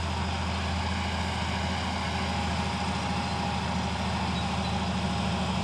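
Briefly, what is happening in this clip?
Crawler bulldozer's diesel engine running steadily under load as it pushes a heap of soil with its blade, growing gradually louder as it comes closer.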